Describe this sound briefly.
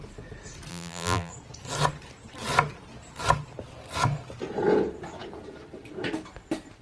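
Knife chopping a pile of fresh dill and green herbs on a thick wooden cutting board.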